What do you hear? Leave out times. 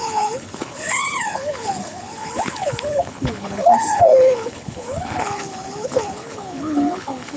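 A young child crying and whimpering on and off, in short, high, wavering cries.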